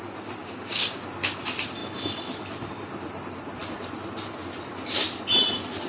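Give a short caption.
Felt-tip marker rubbing on paper in short, scratchy colouring strokes.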